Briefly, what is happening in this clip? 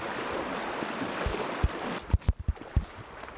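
River current rushing over a shallow, choppy riffle, a steady hiss of moving water.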